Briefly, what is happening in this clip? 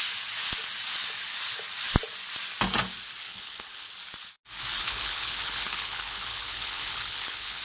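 Garlic and halved cherry tomatoes sizzling in olive oil in a hot non-stick frying pan.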